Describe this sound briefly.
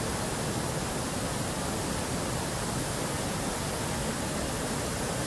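Steady rushing of a river's rapids and falls in flood, fast white water running high after heavy rains.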